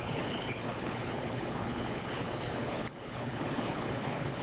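Train noise on a railway platform: a passing electric train running steadily, with a short break about three seconds in where the picture cuts.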